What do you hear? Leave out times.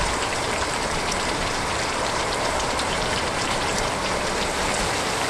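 Steady soft hiss of outdoor background noise, with a few faint scattered ticks.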